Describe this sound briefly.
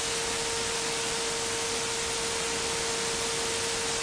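Software-defined radio in wideband FM mode putting out steady static hiss with a steady mid-pitched tone through it instead of the station's audio: the no-sound fault on local FM stations.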